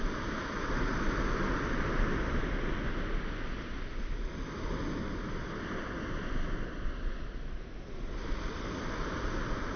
Hualien City, Taiwan - Sound of the waves
Sound of the waves, Zoom H4n+Rode NT4